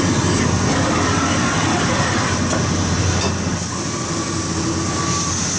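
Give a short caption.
High-speed CNC milling machine cutting an aluminium sheet: a steady high spindle whine and cutting hiss, with short steady hums coming and going as the axis drives move the head.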